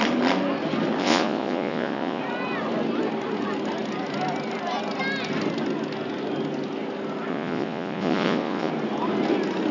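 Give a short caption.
Demolition derby cars' engines running and revving, with a few sharp bangs of cars crashing into each other, over the voices of a grandstand crowd.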